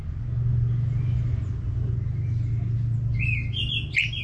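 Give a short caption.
Orange-headed thrush singing.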